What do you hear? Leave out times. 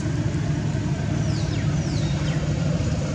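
A steady low engine hum runs throughout.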